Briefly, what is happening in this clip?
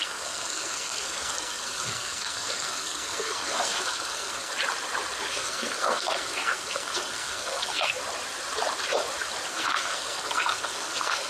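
Fast river current running.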